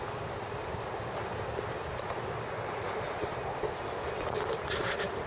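Steady outdoor background noise, with a few footsteps on a gravel path near the end.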